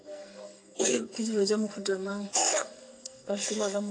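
A person coughing twice: one sharp cough about a second in and another about a second and a half later, with a voice speaking between and after.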